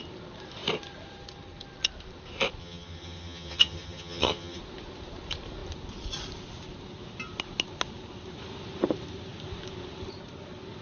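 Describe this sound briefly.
Kitchenware being handled: dishes, glass and utensils clinking and knocking. There are about a dozen separate clinks at irregular intervals.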